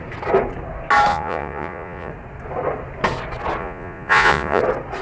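A long spoon stirring thick rice porridge in a large aluminium pot, scraping and knocking against the pot's side. There are a few sharp clanks with a brief ring, the loudest near the end.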